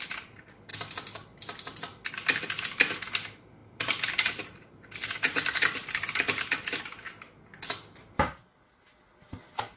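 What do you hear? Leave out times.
Fast typing on a computer keyboard.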